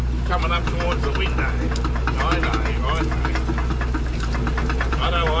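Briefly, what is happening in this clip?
Diesel engine of a tracked earthmover running steadily under working load, heard from inside its cab as a constant deep drone.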